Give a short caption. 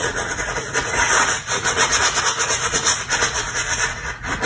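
Paintbrush scrubbing oil paint across a stretched canvas in short, repeated strokes: a dry, scratchy rubbing.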